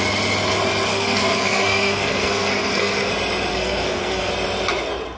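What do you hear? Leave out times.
Espresso machine pump running with a steady electric buzz.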